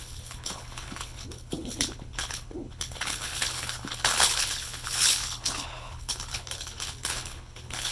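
Clear plastic protective film over a diamond painting canvas crinkling and rustling in irregular bursts as hands and a cloth smooth it flat, loudest about halfway through.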